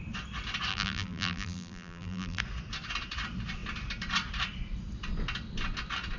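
Clicking and clinking of a socket wrench working the loosened axle nut on the Lectric e-bike's rear hub-motor wheel, in several short runs of rapid clicks.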